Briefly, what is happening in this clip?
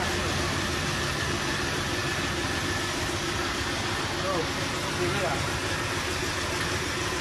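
Steady motor drone from workshop machinery running without a break.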